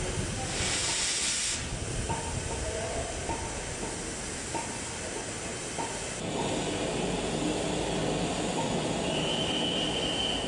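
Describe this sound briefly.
Steam train running slowly.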